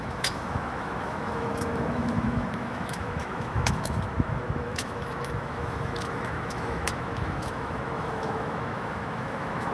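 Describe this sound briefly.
Sharp, irregular clicks and slaps of a Springfield 1903A3 replica drill rifle with fixed bayonet being spun and caught in the hands, with a light metallic rattle of its fittings, over a steady background rumble.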